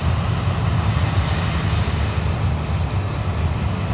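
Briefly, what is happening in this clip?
AHK-class diesel-electric locomotive running with a steady low rumble that does not rise or fall.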